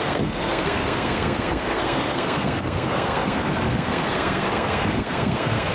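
Ocean surf washing onto a sandy beach, with wind buffeting the microphone and a steady high hiss over it.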